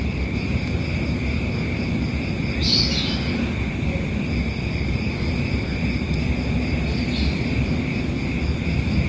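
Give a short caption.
Crickets and other insects trilling steadily and faintly, with a few short chirps over them.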